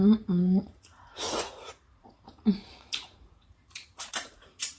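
Close-miked eating sounds of a seafood boil: a few short hummed voice sounds in the first second, then chewing with wet smacks and scattered sharp clicks and crackles.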